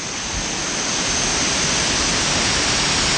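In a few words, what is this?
spillway water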